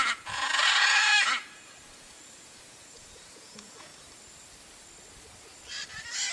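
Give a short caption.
Blue-and-yellow macaws giving loud, harsh, raspy squawks in repeated bouts with short pauses between them.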